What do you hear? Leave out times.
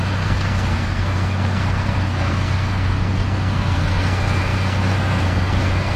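Ford 8730 tractor's six-cylinder diesel engine running steadily under load, driving a Hesston big square baler. The engine drone comes with the clatter of the baler's machinery.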